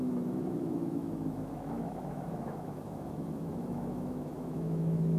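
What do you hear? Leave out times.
City street traffic: vehicle engines running as a low, uneven hum.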